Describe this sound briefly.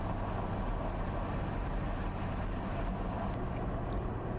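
Chevy S-10 pickup's engine heard from inside the cab as the truck pulls away.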